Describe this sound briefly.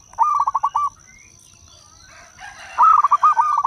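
Zebra dove (perkutut) cooing.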